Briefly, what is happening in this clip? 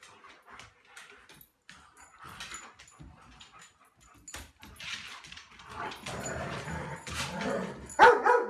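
Dogs play-fighting: loud barks in short bursts, in three main clusters, with lower growling between them.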